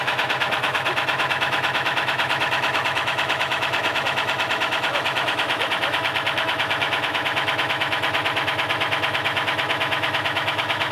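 Front-loading washing machine being run to destruction, pouring smoke: a loud, rapid, even hammering rattle over a steady mechanical hum.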